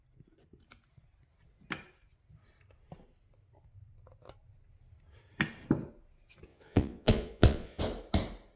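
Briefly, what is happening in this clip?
Wooden mallet-head parts being tapped home with a mallet.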